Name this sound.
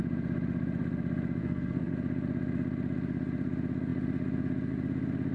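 motorcycle engine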